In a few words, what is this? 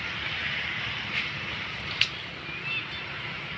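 ambience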